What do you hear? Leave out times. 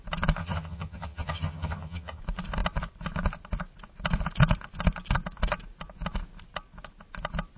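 Mountain bike jolting down a rough dirt trail: a dense, irregular clatter of clicks and rattles from the bike and its mounted camera, louder in several bursts over the bumpier stretches.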